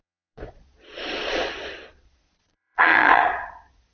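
A woman breathing deeply through the nose to smell a new fabric bag pressed against her face: a long soft breath in about a second in, then a louder breath like a sigh near three seconds.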